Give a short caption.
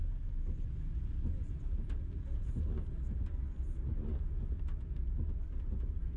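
Low, steady rumble of a car's engine and road noise heard inside the cabin as the car crawls and idles in slow traffic.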